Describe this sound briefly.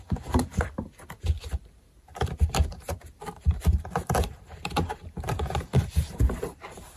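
Cat clawing, rubbing and rolling on a corrugated cardboard scratcher: irregular scratching and rustling of the cardboard with soft thumps, stopping briefly a couple of times.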